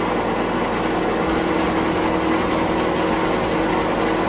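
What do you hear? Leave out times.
Bernardo Profi 550 WQV bench metal lathe running with no cut, a steady mechanical hum with a few fixed tones.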